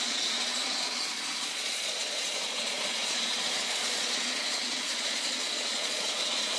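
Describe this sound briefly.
Small battery-powered Daiso toy trains running on plastic elevated track: a steady whir of their tiny motors and wheels on the plastic rails.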